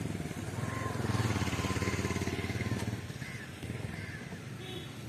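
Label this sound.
vehicle engine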